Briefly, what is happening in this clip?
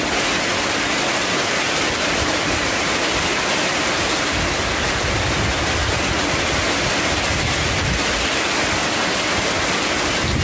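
Heavy typhoon rain pouring down, a steady dense hiss.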